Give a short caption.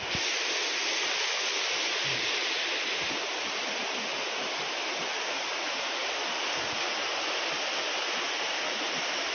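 Waterfall cascading down tiers of rock: a steady, unbroken rush of falling water.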